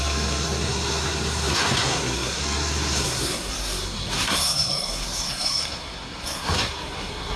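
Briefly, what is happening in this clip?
CCC LET1 garbage truck's diesel engine running steadily with a high whine that rises and falls.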